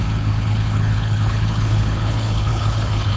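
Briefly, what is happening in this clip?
Honda CBR650R's inline-four engine idling steadily just after starting.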